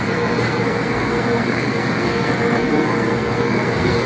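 Steady machine hum, a constant mid-pitched tone over an even whir, from the powered-up electric servo press brake and its surroundings; no separate sound of the slow ram movement stands out.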